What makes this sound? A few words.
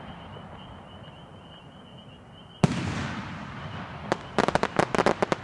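fireworks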